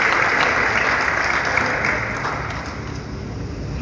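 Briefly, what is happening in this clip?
Audience applauding.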